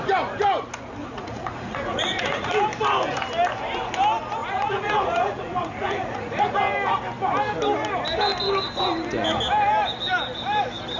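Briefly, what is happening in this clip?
Indistinct shouting and calling from players and people on the sideline during an outdoor football game, voices overlapping throughout.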